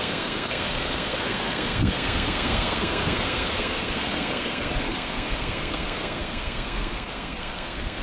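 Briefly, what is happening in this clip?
Storm wind making a steady rushing hiss through woodland trees.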